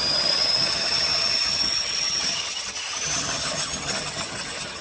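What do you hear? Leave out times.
Swiwin 300 RC model jet turbine running.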